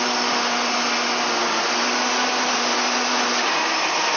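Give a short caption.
Steady machine hum, a low drone whose pitch steps up and down several times.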